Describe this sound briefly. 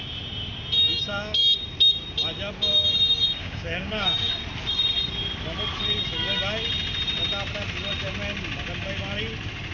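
Busy street traffic with vehicle horns honking again and again, over men's voices.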